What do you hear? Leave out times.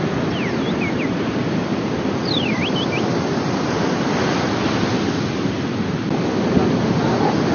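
Ocean surf breaking on the beach.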